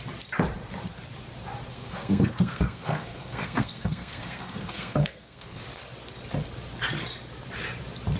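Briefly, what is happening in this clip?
Small terriers play-fighting, with irregular short dog vocalisations mixed with scuffling on the rug.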